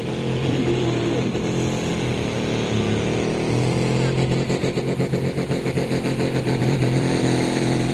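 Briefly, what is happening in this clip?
Modified John Deere pulling tractor's diesel engine running hard as it drags the weight sled down the track, its pitch shifting as the pull goes on.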